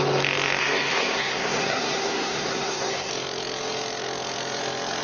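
Cheap low-power benchtop drill press spinning a homemade plywood sanding drum: a steady motor hum under the even hiss of sandpaper rubbing against the edge of a curved plywood workpiece, the sanding noise starting about half a second in.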